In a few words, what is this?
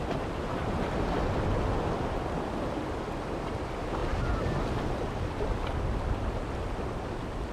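river rapids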